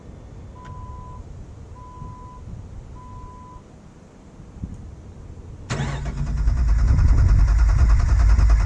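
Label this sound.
engine cranking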